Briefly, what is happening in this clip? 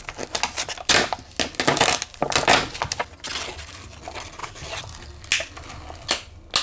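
Paper and plastic handling on a traveler's notebook: pages rustle and a clear plastic packet crinkles.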